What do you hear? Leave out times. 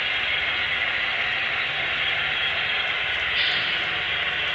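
HO-scale Broadway Limited Centipede diesel model locomotives running with a long train, a steady running noise from their onboard sound and the cars on the track.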